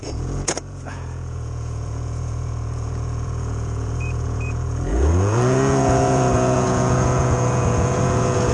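Snowmobile engine running steadily, then revving up about four and a half seconds in and holding at a higher pitch.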